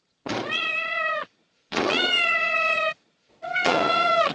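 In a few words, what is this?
cat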